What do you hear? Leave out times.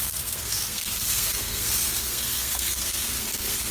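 Wind rumbling steadily on the microphone, with grass rustling and light handling clicks as hands move through a grassy nest. A few faint, short, high chirps are scattered through it.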